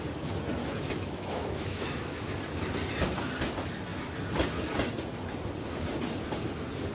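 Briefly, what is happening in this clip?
Freight cars of a mixed freight train rolling past, a steady rumble of steel wheels on rail with frequent clicks over rail joints.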